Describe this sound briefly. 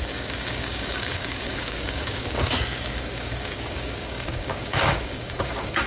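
Chopped pepperoni pizza sizzling steadily as it warms in a nonstick frying pan.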